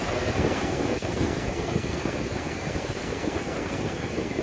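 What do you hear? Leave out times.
Sea surf breaking on a sandy beach: a steady rushing wash of waves, with wind rumbling on the microphone.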